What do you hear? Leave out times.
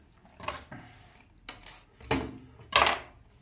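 Eating sounds: metal chopsticks clicking against a metal tray, and instant noodles being slurped and chewed. They come in scattered sharp clicks and short bursts.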